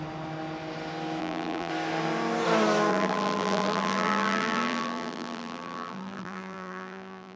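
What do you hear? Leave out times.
Motorcycle engines running as the bikes ride past, each pass rising in level and dropping in pitch.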